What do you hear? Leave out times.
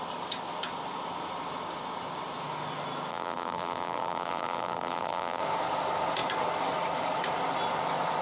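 Small electric flat-die feed pellet mill running steadily, its rollers pressing feed mash through the die into pellets, with a few sharp clicks.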